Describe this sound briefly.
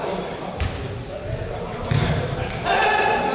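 Football kicked on an indoor artificial-turf pitch.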